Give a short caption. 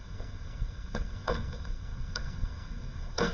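Scattered keystrokes on a computer keyboard.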